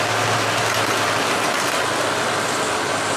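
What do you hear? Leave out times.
OO-gauge model trains running on a double-track layout: a steady whir and rumble of small electric motors and wheels on the rails.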